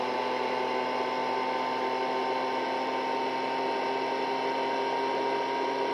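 Engine held at steady high revs, a whining drone with many overtones that sinks very slightly in pitch.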